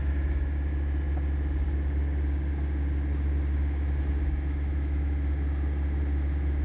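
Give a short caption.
Large diesel engine idling, a steady low drone.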